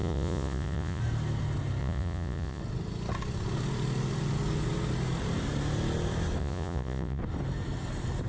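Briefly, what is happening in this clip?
Motorcycle engine running as the bike rides along at low speed, the revs rising a few times with the throttle, over a steady haze of road noise.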